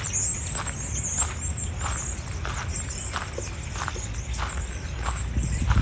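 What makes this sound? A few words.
footsteps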